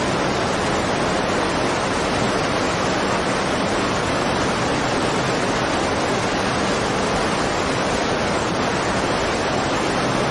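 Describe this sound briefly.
Tsunami floodwater rushing inland: a steady, loud rush of moving water.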